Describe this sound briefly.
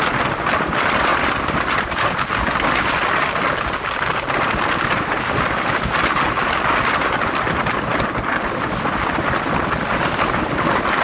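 Steady rush of wind over the microphone mixed with road and engine noise from a motorcycle ride on a concrete road.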